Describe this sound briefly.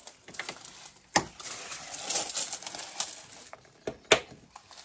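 Press-stud poppers snapping shut one at a time as a fabric blackout curtain is fastened around a van's rear window.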